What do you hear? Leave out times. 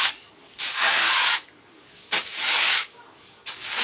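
A broom sweeping a bare floor.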